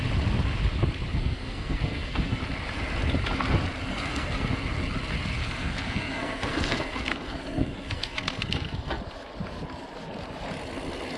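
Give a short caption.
Wind noise on the action camera's microphone as a full-suspension mountain bike rolls down a dirt singletrack. Many small knocks and rattles come from the bike and its tyres over the rough trail.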